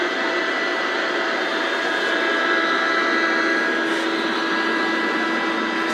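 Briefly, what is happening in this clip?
Steady hiss of static from a small untuned CRT television, with a few faint steady tones running through it.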